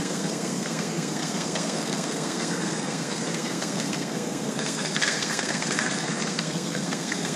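Aerosol spray-paint cans hissing in short bursts on a metal shutter, over a steady background noise of the street.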